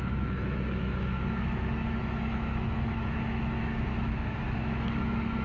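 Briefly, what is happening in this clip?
Flatbed tow truck's engine running steadily at idle with a constant hum while the car is unloaded off the bed.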